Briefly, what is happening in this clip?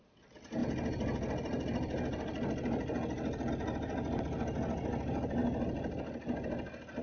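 Tajima multi-head embroidery machine stitching, a fast, even needle chatter.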